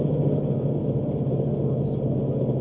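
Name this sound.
vehicle engine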